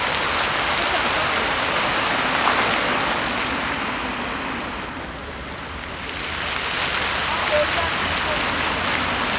Skwer 1 Dywizji Pancernej WP, Warszawa, Pologne - Multimedialne Park Fontann (b)
Multimedialne Park Fontann (b), Warszawa